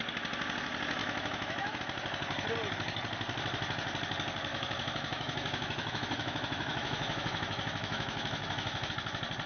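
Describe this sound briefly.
Diesel tractor engines chugging hard with a fast, even beat as they pull loaded sugarcane trolleys through deep mud.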